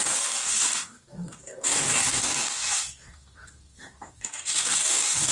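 Steel hand trowel scraping wet, gritty concrete mix along a mould, in three strokes of about a second each.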